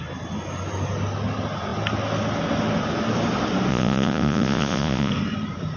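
A motor vehicle passing on the road, its engine hum and tyre noise swelling over a few seconds and fading near the end.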